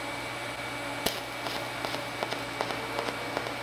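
TIG welding arc on a small steel dog gear: a steady electric buzz and hiss, with one sharp crack about a second in and small crackles and ticks scattered through the next two seconds.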